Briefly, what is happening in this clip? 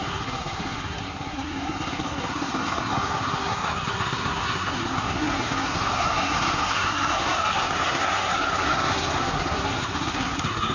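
Diesel engine of a Syfeng 25 two-wheel power tiller running steadily under load as its rotary blades churn through wet paddy mud.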